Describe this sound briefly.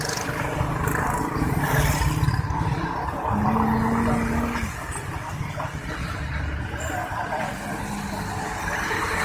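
Street ambience with a steady low rumble of traffic. A person hums short, low 'mmm' sounds a few times.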